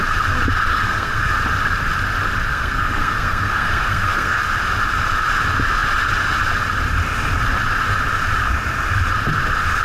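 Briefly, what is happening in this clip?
Steady rush of wind and water past a 49er skiff sailing at about 11 to 12 knots, a continuous hiss over a low, fluttering wind rumble.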